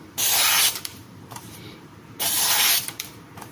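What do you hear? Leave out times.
Freshly sharpened Tojiro Shirogami carbon-steel nakiri slicing through magazine paper held in the air.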